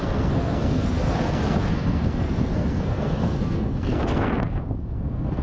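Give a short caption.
Heavy wind buffeting a camera microphone during a fast descent through deep powder snow.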